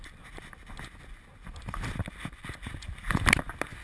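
Handling noise from a GoPro HD Hero2 strapped to a walking dog: irregular knocks and scrapes from the camera housing and its mount, with the dog's fur brushing against it. A louder rubbing burst comes about three seconds in.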